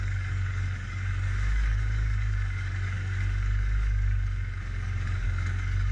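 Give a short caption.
Racing kart engine heard from onboard the kart, running continuously alongside other karts.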